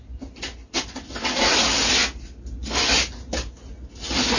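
Rotten plywood ceiling being pulled and torn away by hand, in three short tearing bursts.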